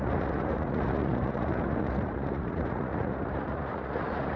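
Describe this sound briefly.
Strong wind buffeting the microphone of a wing-mounted action camera: a loud, steady rushing noise with no clear motor tone above it.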